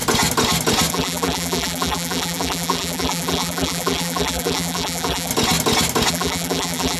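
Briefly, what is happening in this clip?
1937 Ruston & Hornsby 1XHR single-cylinder horizontal diesel stationary engine running steadily, with an even, regular firing beat.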